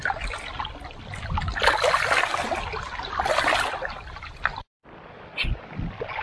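Water splashing and trickling for a few seconds, then after a short break a quieter stretch with a couple of faint clicks.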